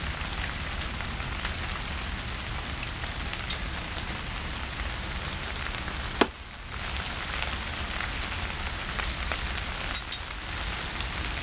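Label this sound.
noise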